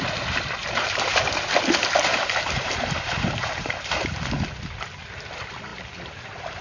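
Feet splashing as two people run and wade through a shallow stream, with conical bamboo fish traps plunged into the water. The splashing is loud and choppy at first, then eases off about four and a half seconds in.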